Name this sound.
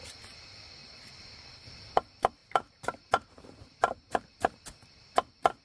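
chopping knife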